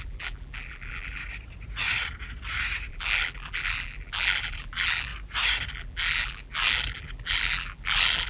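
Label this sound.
marker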